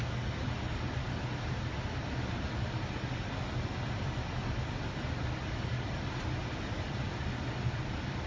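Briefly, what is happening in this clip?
Steady flight-deck noise of an Airbus A319 in flight on approach: an unbroken rush of air with a low hum underneath.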